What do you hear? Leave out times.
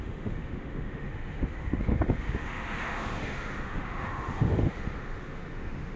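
Steady low rumble of a car's road and engine noise heard from inside the car while driving.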